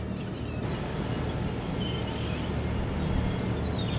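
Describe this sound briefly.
Harbour ambience: a steady low engine hum from fishing boats.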